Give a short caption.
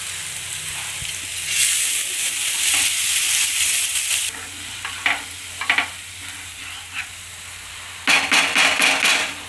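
Masala frying in a nonstick pan.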